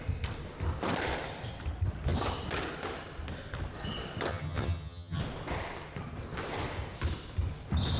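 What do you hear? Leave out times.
Squash rally: the ball struck by rackets and hitting the walls in a long, irregular run of sharp knocks, with short squeaks of court shoes on the wooden floor between hits.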